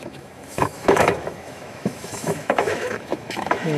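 Hard plastic parts knocking and clicking as the blower motor's plastic shield is handled and fitted up under the dash: a run of sharp knocks, the loudest about a second in.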